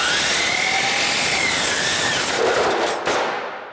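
DeWalt double bevel sliding compound miter saw starting abruptly and cutting fast through a wide board that sits off the fence, so the kerf closes and pinches the blade in a forced kickback. The motor's pitch rises and then sags under load, a harsher patch ends in a sharp crack about three seconds in, and the saw winds down near the end.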